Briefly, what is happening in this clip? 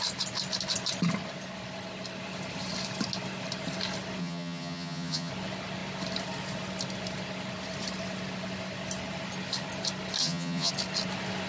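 A spoon clicking against a bowl in quick runs while crispy fried okra is tossed with fried peanuts and curry leaves.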